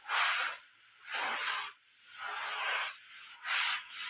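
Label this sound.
rubbing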